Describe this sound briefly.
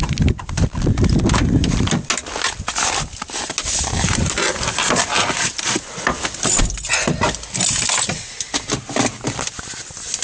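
Car keys jangling and clicking as the door of a 2006 Scion tC is unlocked and opened, with many sharp clicks and knocks of the door and of someone getting in.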